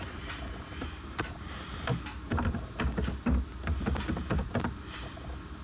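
Computer keyboard and mouse clicking: irregular single clicks, some close together, over a low steady rumble.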